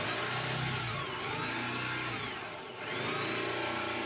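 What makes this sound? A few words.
electric drill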